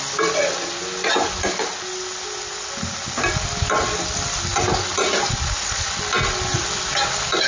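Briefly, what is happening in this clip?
Long beans frying in mustard oil in a steel kadai, sizzling steadily, while a steel ladle stirs them with repeated sharp scrapes and clinks against the pan.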